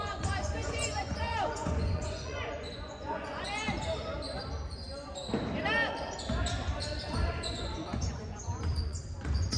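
A basketball bouncing on a hardwood gym floor, with sneakers squeaking in several short rising-and-falling chirps as players run and cut. The loudest squeaks come about a second in and about six seconds in. Everything rings in a large echoing gym.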